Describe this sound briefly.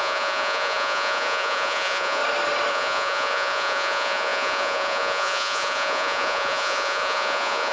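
Vacuum motor running steadily with a constant whine.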